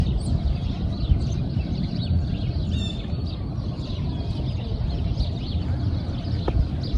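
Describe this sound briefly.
Outdoor ambience.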